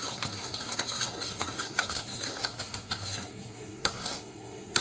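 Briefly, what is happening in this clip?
Metal spoon stirring sauce in a glass bowl, clinking and scraping against the glass in a quick, continuous run of small clicks.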